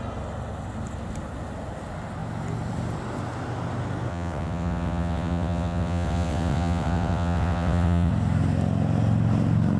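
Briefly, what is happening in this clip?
Road traffic passing on a multi-lane highway, with engine and tyre noise.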